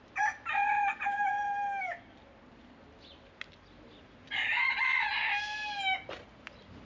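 Young rooster crowing twice, each crow lasting nearly two seconds and dropping in pitch at the end. The second crow, about four and a half seconds in, is louder.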